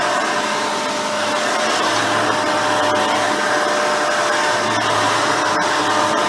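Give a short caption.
Hoover Elite 350 upright vacuum running on carpet, its motor and seven-blade fan giving a steady whine over the rush of air, with the dual-row bristle brush roll beating the pile. The loudness rises and falls slightly as it is pushed back and forth.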